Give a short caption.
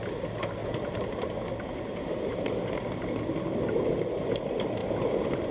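1/8-scale ridable miniature train running on its track: a steady, dense running noise with a faint high steady tone over it.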